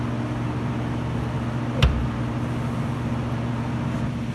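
A rear brake drum on a 2008–2011 Ford Focus slides onto the hub and seats with a single short knock about halfway through. It goes on without resistance now that the brake shoes are centred. Under it runs a steady low hum.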